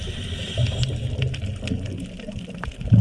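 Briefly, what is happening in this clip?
Scuba diver's regulator breathing, picked up underwater by a housed action camera.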